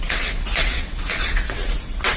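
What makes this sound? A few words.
knife chopping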